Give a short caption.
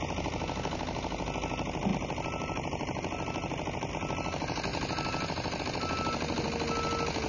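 XCMG XE215C hydraulic excavator's diesel engine running steadily under digging load, a dense continuous clatter. A faint whine rises and fades at times as the boom and bucket work.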